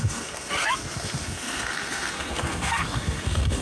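Bike tyres crunching over a gravel track in an irregular low crackle, with two short, high, wavering squeaks, one about a second in and another near three seconds.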